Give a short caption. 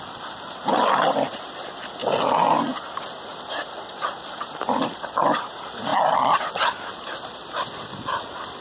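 Two young pointer-cross dogs growling at each other while play-fighting, in short irregular bursts.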